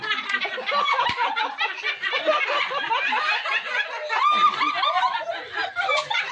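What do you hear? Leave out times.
A group of adults laughing together without pause, several voices overlapping.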